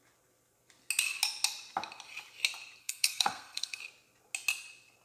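A metal spoon clinking repeatedly against a glass mason jar as it scoops milk-soaked cookie from the milk. The clinks start about a second in, about a dozen sharp clicks over some four seconds, each with a brief glassy ring.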